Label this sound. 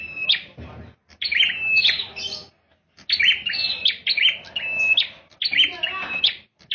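prinia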